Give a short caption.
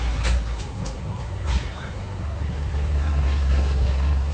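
Massey Ferguson 185 tractor's four-cylinder diesel engine running under the load of a heavy trailer, its level swelling and easing.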